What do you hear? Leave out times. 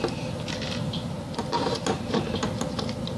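Plastic Lego bricks and Technic parts clicking and knocking together as they are handled and pressed onto a model, in scattered irregular clicks.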